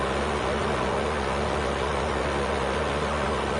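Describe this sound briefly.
Cessna 152's four-cylinder Lycoming O-235 engine and propeller running steadily in flight, heard inside the cockpit as a constant drone with airflow noise.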